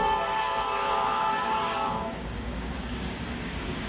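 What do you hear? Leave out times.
A Norfolk Southern GE AC44C6M diesel locomotive's air horn sounds a series of blasts.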